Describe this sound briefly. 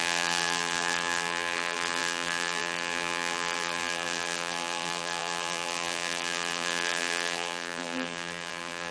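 Hand-held hair dryer running with a steady whine and a rush of air.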